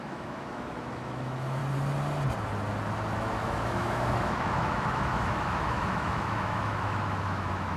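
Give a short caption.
Volkswagen Tiguan SUV driving by with its engine running and tyre and road noise.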